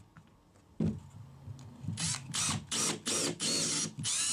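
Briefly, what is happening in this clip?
Cordless drill boring into a block of MDF: a series of short high-pitched bursts on the trigger.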